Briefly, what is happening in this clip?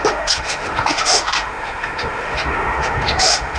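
Children's scissors snipping paper in many small, quick cuts.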